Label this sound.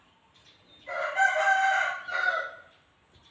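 rooster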